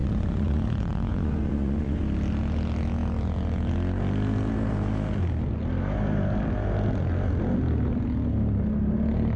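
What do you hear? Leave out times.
ATV engine running under load on a snowy trail climb, a steady low drone whose revs rise and fall again and again as the throttle is worked.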